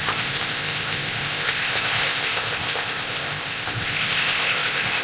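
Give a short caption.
Flour-coated chicken pieces deep-frying in hot oil in a wok: a steady sizzle with scattered small pops and crackles.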